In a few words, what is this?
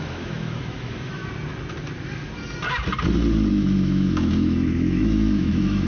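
motorcycle engine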